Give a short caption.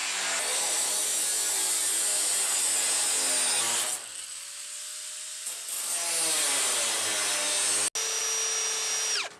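Angle grinder with a cutoff wheel cutting through thin sheet metal.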